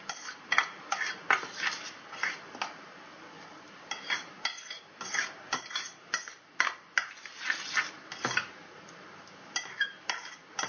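Metal spoon stirring and scraping thick bread dough in a stainless steel bowl, with irregular clinks and taps of the spoon against the bowl, several a second, some of them ringing briefly.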